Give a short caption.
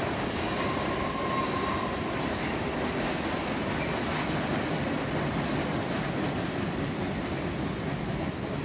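Freight cars of a manifest train rolling steadily across a steel railroad trestle: a continuous rumble and rattle of wheels on the bridge.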